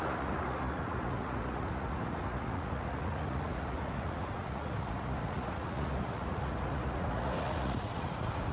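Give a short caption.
Steady traffic and machinery noise of an urban construction site, with wind on the microphone.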